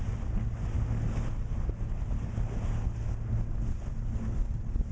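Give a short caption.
Pontoon boat under way, its motor humming steadily while water splashes and hisses along the hull.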